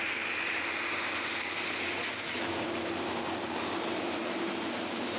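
Diesel concrete pump running steadily while pumping concrete: a loud continuous engine and machinery noise with a steady hum, and a short sharp sound about two seconds in and again near the end.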